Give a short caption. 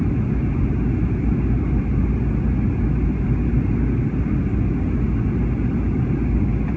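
Steady low rumble of an airliner's cabin: the even roar of engines and air heard from inside the plane.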